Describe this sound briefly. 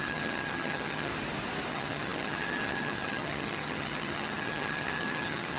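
Brooks Falls: the river's water rushing over the falls in a steady, unbroken roar.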